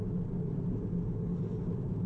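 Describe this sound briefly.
Steady low rumble of road and tyre noise heard inside the cabin of a Tesla Model 3 long-range all-wheel-drive electric car driving on city streets.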